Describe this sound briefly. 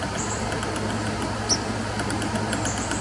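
A downy woodpecker tapping and pecking at bark: sharp light clicks.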